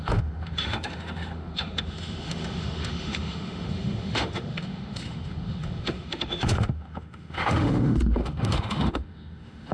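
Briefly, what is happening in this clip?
Wrench clinking and scraping on the primary chaincase drain plug of a 1971 Harley-Davidson Ironhead Sportster as it is loosened: a run of sharp metal clicks and clinks.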